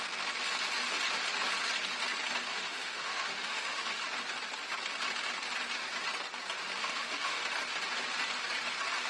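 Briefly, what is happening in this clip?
Torrential rain pouring down.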